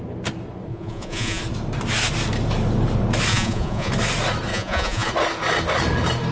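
Push broom and a flat shovel scraping hay, feed and manure across a concrete barn floor in repeated swishing strokes, coming faster near the end. A few sharp clicks come first, and a steady low hum from the barn's ventilation fans runs underneath.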